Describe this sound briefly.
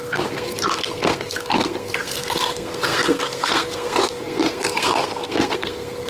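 Close-miked biting and chewing of crushed frozen matcha ice: dense, irregular crisp crunches in quick clusters. A faint steady hum sits underneath.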